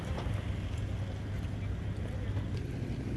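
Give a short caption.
Busy ferry quayside.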